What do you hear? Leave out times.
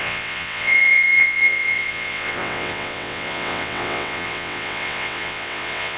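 Rotary coal car dumper machinery running.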